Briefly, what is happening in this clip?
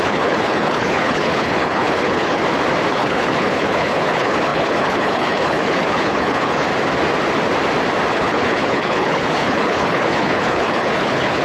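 Steady rushing of river water flowing over rocks, an even noise with no breaks.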